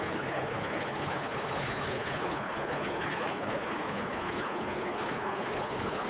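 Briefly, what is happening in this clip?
Jet engine noise of a Japan Airlines Boeing 737-800 landing: its CFM56 turbofans give a steady roar with a thin high whine through touchdown and the rollout.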